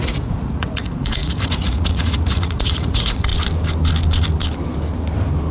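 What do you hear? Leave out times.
Hands handling and adjusting a quiver's mounting bracket on a compound bow: scattered clicks and light knocks of the parts.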